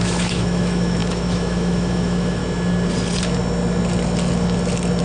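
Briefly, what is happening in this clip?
Kitchen room tone: a steady hum from running equipment.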